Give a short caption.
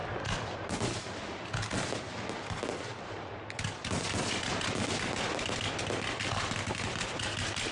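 Fireworks grand finale: a rapid succession of aerial shell bursts, many bangs overlapping.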